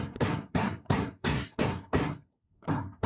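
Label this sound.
hammer tapping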